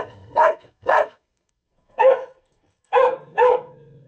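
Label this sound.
dog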